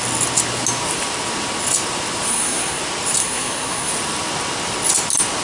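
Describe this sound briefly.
Haircutting scissors snipping hair at the nape, blending out the clipper line: a few scattered sharp snips.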